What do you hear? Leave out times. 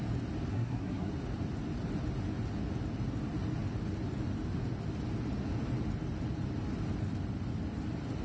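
Boeing 737-300's CFM56-3 jet engines at takeoff thrust, heard from inside the cabin over the wing.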